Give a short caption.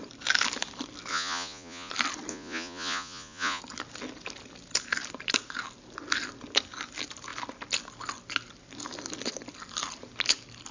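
Crispy garlic fried chicken being bitten and chewed close to the microphone.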